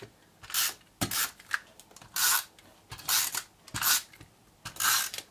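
Stampin' Up! SNAIL adhesive tape runner laying strips of double-sided adhesive onto the backs of cardstock panels: about six short strokes, roughly one a second.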